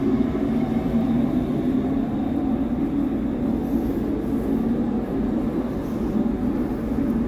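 Steady low rumble of a ferry's machinery, heard on its open deck; the level hardly changes.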